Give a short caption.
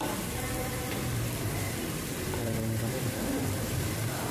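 Meat sizzling on a Korean barbecue dome grill pan over a portable gas stove.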